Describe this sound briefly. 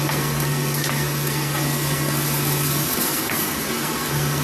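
Induction cooktop humming.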